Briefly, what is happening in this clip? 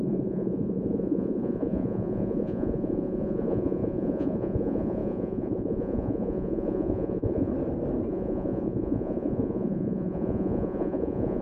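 Steady running noise inside a Hokuriku Railroad 03 series electric train: wheels on the rails and the traction motors of this ex-Tokyo Metro car with Mitsubishi IGBT inverter control, on the move between stations.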